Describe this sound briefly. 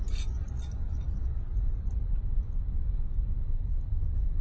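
Steady low road rumble of a moving car heard from inside the cabin.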